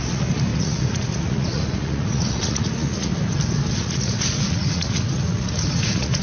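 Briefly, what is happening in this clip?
Dry fallen leaves crackling and rustling in short scattered bursts as baby macaques scramble over them, over a steady low rumble.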